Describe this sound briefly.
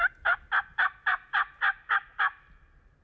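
Hen-turkey yelping, most likely run on a hunter's turkey call to draw a gobbler.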